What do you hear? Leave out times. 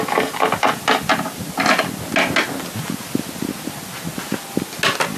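Handling noise: irregular clicks and taps of small plastic toys and accessories being moved about on a shelf while the camera is handled, with a few louder knocks among quieter ticks.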